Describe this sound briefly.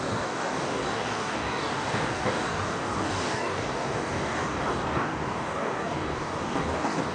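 Articulated low-floor streetcar rolling along street track among road traffic.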